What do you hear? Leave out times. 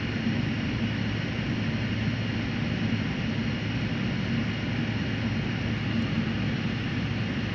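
Jet airliner cabin noise while taxiing after landing: the engines run steadily at low power, a constant low hum under an even rush of noise.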